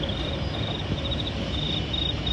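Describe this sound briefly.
Crickets chirping in a high, rapidly pulsing trill, over a steady low background rumble.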